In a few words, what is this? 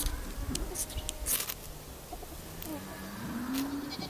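animal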